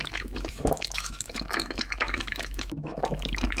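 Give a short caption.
Close-miked mukbang eating: wet chewing and smacking of glass noodles and chicken in creamy rose sauce.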